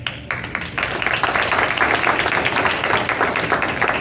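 Audience applauding: a few separate claps at first, building to steady applause of many hands about a second in.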